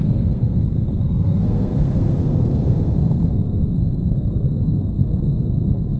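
A steady, loud low rumble, strongest in the bass, with no clear pitch.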